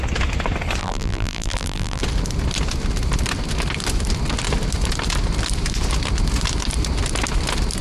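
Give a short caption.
Brush pile of wet, rain-soaked wood burning, with dense crackling and popping: many sharp snaps over a steady low rush. The fire is only just catching.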